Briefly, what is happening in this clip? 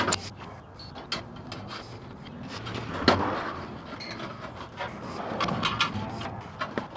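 Irregular clicks, taps and scrapes of a rectangular headlight being set into its mounting and a screwdriver working its retaining screws.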